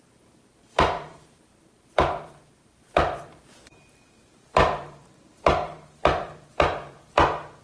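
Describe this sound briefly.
Cleaver slicing through a block of soft tofu and knocking on a plastic cutting board.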